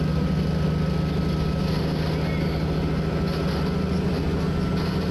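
Diesel railcar running steadily, heard from inside the passenger cabin as a low, even engine drone.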